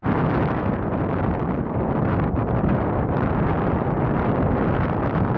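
Strong wind buffeting the microphone: a loud, steady rushing noise that starts abruptly just after the beginning.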